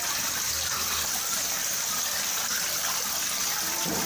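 Water trickling steadily, with one soft knock near the end.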